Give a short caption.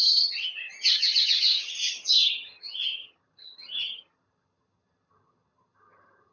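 European goldfinch singing.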